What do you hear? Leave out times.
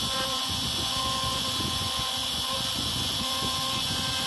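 OpenBuilds CNC router running, its spindle and bit cutting into a wooden sign board with a steady grinding rumble and a constant high whine. Fainter tones come and go in short stretches as the axes move between cuts.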